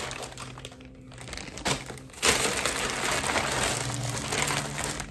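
Clear plastic packaging bag crinkling as it is handled and opened, quieter at first and louder from about halfway through.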